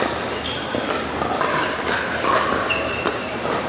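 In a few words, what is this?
pickleball paddle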